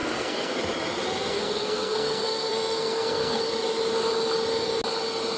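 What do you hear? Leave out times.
Electric hand mixer running at top speed, its beaters whipping cream and icing sugar in a metal bowl.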